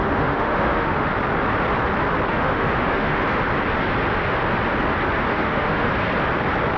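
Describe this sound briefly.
Great Planes PT-19 model airplane's motor and propeller heard from a wing-mounted camera in flight: a steady hum under heavy wind rush on the microphone.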